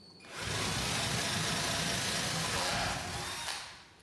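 Cordless drill with a 3/8-inch bit boring a hole through the wooden wall of a beehive brood box. It runs steadily for about three seconds from about half a second in, then winds down near the end as the bit breaks through and is pulled out.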